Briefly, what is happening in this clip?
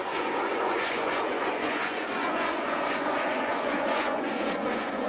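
Saab JAS 39 Gripen fighter flying by, its single jet engine giving a loud, steady rush of noise with a rough crackle all through.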